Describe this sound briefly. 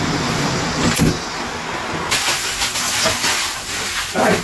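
Gas burner running steadily under a stainless steel steamer.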